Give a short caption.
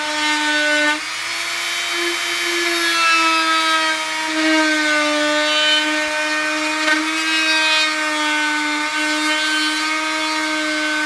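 Corded oscillating multi-tool cutting along a taped line in a 2018 Toyota Tacoma's front bumper cover, giving a steady buzzing whine.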